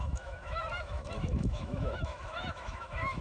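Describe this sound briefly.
A flock of snow geese calling overhead: many overlapping, high, yelping honks without a break, with low rumbles underneath.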